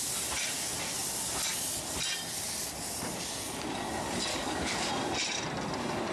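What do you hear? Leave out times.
Narrow-gauge steam train departing: steam hissing from the 1921 Kerr Stuart locomotive No. 4 Edward Thomas as it pulls away, while its passenger coaches roll past.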